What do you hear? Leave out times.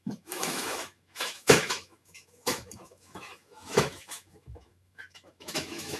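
Cardboard box being opened by hand: packing tape and flaps scraped and pulled, with rustling stretches broken by sharp knocks and taps.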